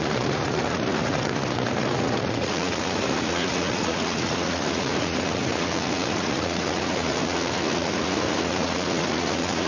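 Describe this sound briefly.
Steady, loud in-cabin noise of a Pilatus PC-6 Turbo Porter in cruise flight: the turboprop engine and propeller drone at an unchanging pitch, mixed with rushing air.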